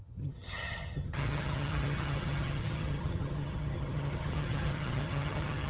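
Cabin noise inside a Ford Transit delivery van driving on a snow-covered road: a steady rumble of engine and tyres that comes in abruptly about a second in, after a brief quieter stretch.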